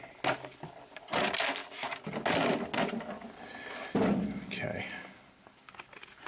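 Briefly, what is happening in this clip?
Small steel screws clinking and rattling as they are handled and picked out by hand.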